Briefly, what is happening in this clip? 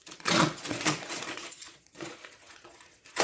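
Utility knife slicing through plastic stretch wrap and packing tape along the edge of a cardboard box, in a series of short scraping strokes with the plastic crinkling.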